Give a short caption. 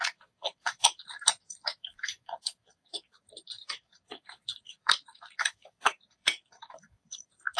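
Close-miked chewing: a person eating with the mouth closed, heard as an uneven run of short clicks and smacks.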